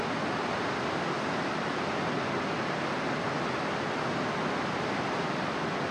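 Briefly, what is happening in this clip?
Steady, even rushing of running water with no breaks or changes.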